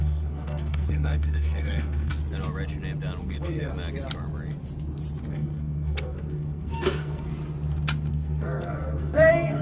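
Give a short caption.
Several 5.56 mm service rifles firing in an enclosed concrete range.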